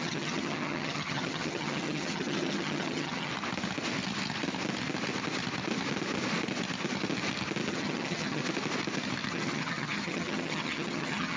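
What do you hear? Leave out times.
Aerial fireworks display: a loud, dense barrage of shell bursts and crackling that goes on without a break.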